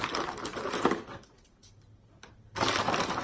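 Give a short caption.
Crinkling of the plastic wrapper inside a box of Nilla vanilla wafers as a hand digs cookies out of it, in two bouts with a short pause between.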